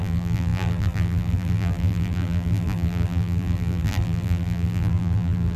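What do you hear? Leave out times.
Storm on a ship's open deck: heavy rain and wind with a constant low rumble and hum underneath and a few sharp taps of things striking.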